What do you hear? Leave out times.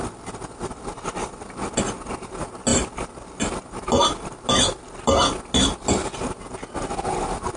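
Cutlery clinking and scraping against a plate while food is eaten quickly from it, in irregular runs of sharp clicks broken by a couple of short pauses.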